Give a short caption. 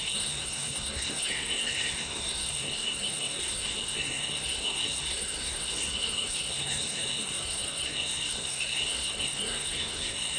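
Insects chirring: a steady high-pitched drone and a lower, rapidly pulsing trill, with several short bird calls now and then.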